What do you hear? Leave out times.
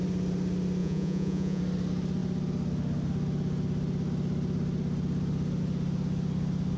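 Single-engine floatplane's piston engine and propeller droning steadily, heard from inside the cabin. The drone holds at one pitch.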